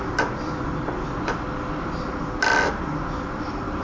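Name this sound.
handling noise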